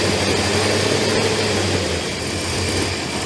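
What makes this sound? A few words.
car engine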